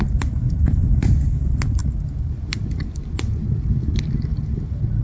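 Wood campfire crackling, with scattered sharp pops over a low steady rumble; the two loudest pops come about a half and one seconds in.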